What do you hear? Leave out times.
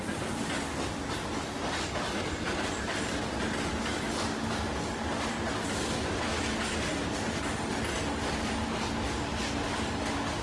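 New York City subway train running past along the platform, its wheels clacking over the rail joints over a steady rumble and a low motor hum.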